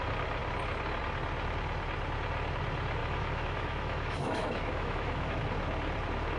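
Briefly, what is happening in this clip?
Tractor engine running steadily while hitched to a SWAN AGRO rotary tiller (soil cutter).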